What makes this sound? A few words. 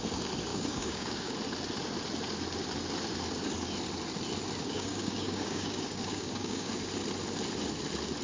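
water flow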